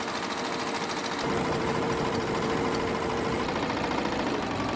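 Computerized multi-head embroidery machine running, its needles stitching in a fast, even rhythm. The sound shifts a little about one and a half seconds in.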